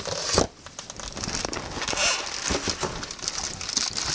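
Plastic bag wrapping crinkling and rustling against the cardboard box as hands grip and lift out a boxed soldering station, with a sharp knock about half a second in.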